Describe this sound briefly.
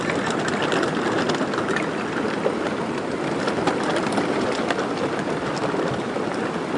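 Swollen, muddy river in flood rushing steadily past.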